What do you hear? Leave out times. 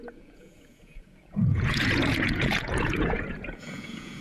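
Scuba diver breathing through a regulator underwater.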